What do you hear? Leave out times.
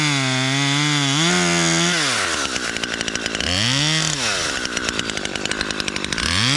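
Gas chainsaw cutting through the trunk of a white fir to top the tree.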